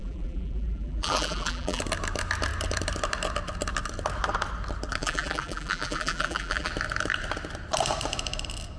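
Plastic dice rattling inside a small plastic flower pot, shaken steadily for about six seconds, then thrown out onto a hard countertop with one sharp clatter near the end.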